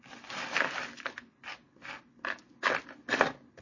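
Rummaging through a box of jewelry: irregular rustling and crinkling, with short, sharp scrapes and clicks, the loudest ones near the end.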